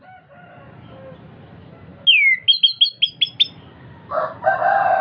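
Chestnut-capped thrush (anis kembang) singing. Soft whistled notes lead into a loud down-slurred whistle, then a quick run of about six sharp, high notes. Near the end a lower, harsher call follows.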